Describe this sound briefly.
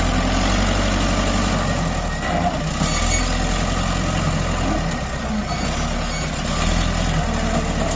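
JCB backhoe loader's diesel engine working under load, its speed rising and falling as the front bucket pushes and scoops broken rock.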